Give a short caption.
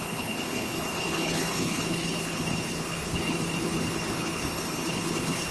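Pressure washer running steadily with a constant hum, its water jet spraying onto a dog's coat and the concrete floor with a steady hiss.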